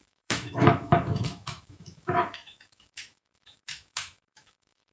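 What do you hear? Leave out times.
K'nex plastic rods and connectors clicking and rattling as they are handled and snapped together, in quick clusters of clicks.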